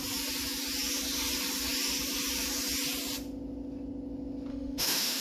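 Gravity-feed spray gun atomising gray automotive base coat onto wood: a steady hiss of air and paint that stops about three and a half seconds in, then one short burst near the end, finishing the second coat.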